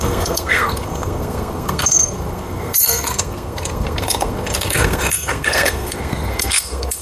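Light metal clicks and clinks as the lock pick and tension wrench are drawn out of an opened Mul-T-Lock G-series padlock and the padlock is handled. The loudest is a short ringing clink about three seconds in.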